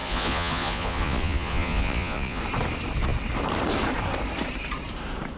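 Wind buffeting the microphone over the steady rolling and crunching of mountain bike tyres on a dirt trail covered in dry leaves and gravel. Louder crunches come now and then, the loudest about three and a half seconds in.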